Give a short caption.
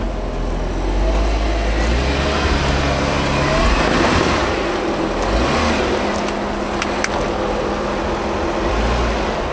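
Jeep Wrangler Unlimited engine working at crawling speed, revving up and down as it climbs over logs.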